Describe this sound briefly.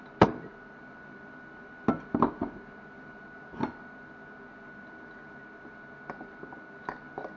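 Irregular knocks and clinks of a fork against a glass mixing bowl as its contents are stirred by hand, with the bowl bumping on the table.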